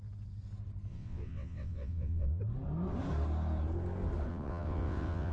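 Dodge Charger SRT Hellcat's supercharged V8 revving up in a rising sweep about one and a half seconds in as the car launches. Then comes a loud, dense rush of spinning tires doing a burnout, running over the engine for the last three seconds.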